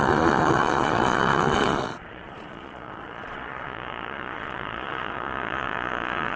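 Leonardo M-346FA's twin jet engines running loud as it taxis, a steady whine over the jet noise. About two seconds in this cuts to the fainter roar of a Boeing 737 jet on approach with its gear down, growing steadily louder.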